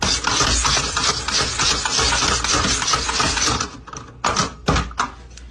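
Plastic toy worked rapidly by hand, a dense clattering run of clicks lasting about three and a half seconds, then a few separate clicks near the end.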